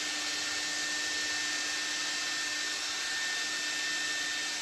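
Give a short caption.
Handheld electric ULV cold fogger running continuously, its blower motor giving a loud, steady rushing hiss with a steady hum and whine as it sprays disinfectant mist.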